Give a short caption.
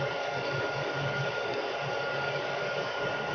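Milling machine spindle turning a 1-inch drill bit that is cutting slowly into an oiled steel workpiece.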